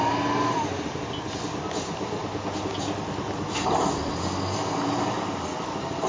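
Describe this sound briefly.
Diesel engine of a crawler-mounted cable yarder working.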